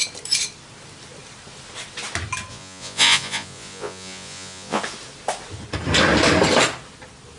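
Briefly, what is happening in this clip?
A utensil clinking and knocking against a cooking pot as vegetables are added to a stew.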